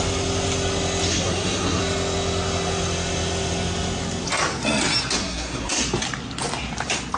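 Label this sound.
engine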